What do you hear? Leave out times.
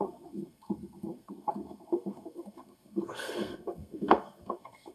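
Hand screwdriver driving a screw through a plastic pipe clip into the wall: irregular small creaks and clicks as the screw turns.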